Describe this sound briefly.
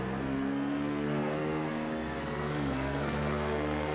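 Paramotor engine running in flight. Its pitch dips and climbs back again several times as the throttle is eased and reopened.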